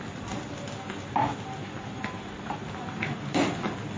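Metal spatula stirring noodles in a kadai of hot water, knocking against the pan several times; two knocks, about one and a half seconds in and again near the end, are louder than the rest.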